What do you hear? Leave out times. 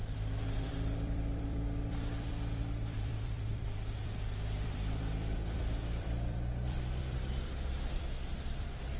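Motorcycle engine running at a steady road cruise, its note shifting slightly a few times with the throttle, over a constant rush of wind and tyre noise on a wet road.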